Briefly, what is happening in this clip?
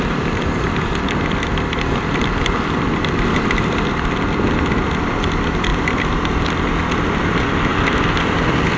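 Bajaj Pulsar NS200 motorcycle ridden at road speed in heavy rain: a steady, loud mix of wind rush, engine and tyres hissing through water on a wet road.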